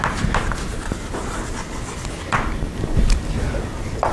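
Chalk tapping and scraping on a blackboard as equations are written: a quick run of sharp taps near the start, single taps about halfway, and two more near the end.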